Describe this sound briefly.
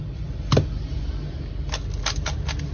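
QiYi MP magnetic 3x3 speedcube being turned fast by hand.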